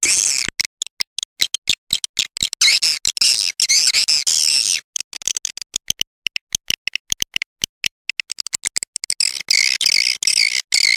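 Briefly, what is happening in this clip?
Swiftlet call recording, the lure sound played in swiftlet nesting houses: dense, rapid high-pitched twittering chirps broken by many short gaps.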